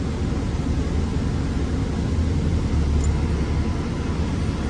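City bus driving, its engine and road noise heard from inside the passenger cabin as a steady low drone.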